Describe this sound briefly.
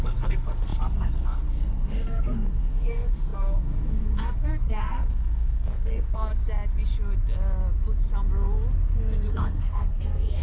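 Steady low rumble of a car heard from inside its cabin, with women's voices talking over it throughout.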